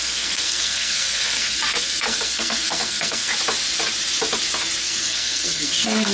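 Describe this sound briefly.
Butter and beaten eggs sizzling steadily in a hot frying pan.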